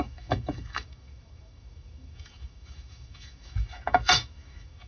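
Light clicks and taps of paper pieces being handled on a craft mat, then a few knocks about three and a half seconds in ending in one sharp knock as a stamping block is set down on the card to hold the glued pieces in place.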